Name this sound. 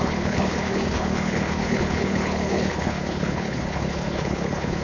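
small engine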